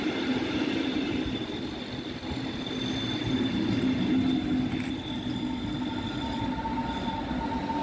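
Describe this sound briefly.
Electric locomotive hauling a regional train of double-deck coaches past at close range.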